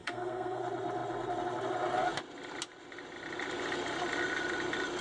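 Band saw running, its blade cutting through a white plastic block to make square strips for bearing rollers. The cutting tone stops about two and a half seconds in, with a click, and the saw runs on.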